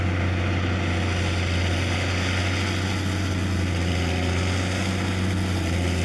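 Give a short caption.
CAT Challenger MT755B rubber-tracked tractor's diesel engine running steadily under load as it pulls a cultivator through the soil.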